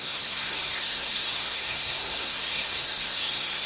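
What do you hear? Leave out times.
J-LD Tool cordless impact wrench hammering continuously in reverse at full power on a bolt tightened to 700 Nm, failing to break it loose.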